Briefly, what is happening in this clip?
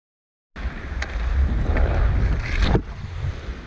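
Wind buffeting an action camera's microphone as the wearer skates across an ice rink, a loud low rumble with sharp knocks of hockey sticks and pucks.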